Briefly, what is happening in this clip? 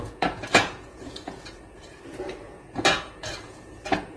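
Stainless steel pot and utensils clinking and knocking: a scatter of short, sharp knocks at irregular intervals.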